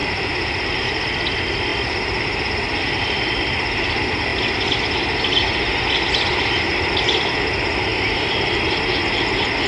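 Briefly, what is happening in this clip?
Outdoor ambience from a steady chorus of calling insects and frogs.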